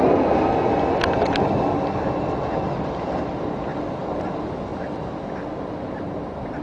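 Regional train pulling away along the platform, its running rumble fading steadily as it recedes. Two sharp clicks come close together about a second in.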